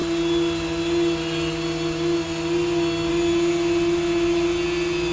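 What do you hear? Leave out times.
Two people humming long, steady notes in bhramari pranayama, the yoga 'humming bee' breath done with the ears closed. A lower hum and a higher hum sound together.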